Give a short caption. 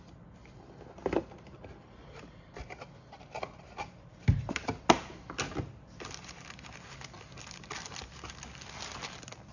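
A clear plastic bag of model-kit parts sprues crinkling as it is handled, in stretches, with a few sharp knocks of the box and parts being moved.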